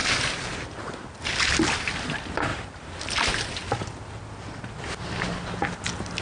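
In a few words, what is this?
water splash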